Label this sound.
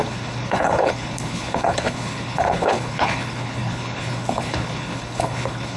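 kitchen utensils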